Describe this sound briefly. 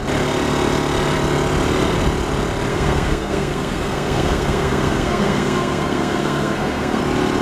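Small off-road utility vehicle's engine running steadily as it drives along.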